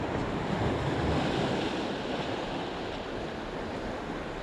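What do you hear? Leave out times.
Waves surging and breaking over rocks, with wind on the microphone.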